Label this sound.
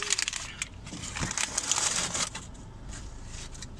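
paper bag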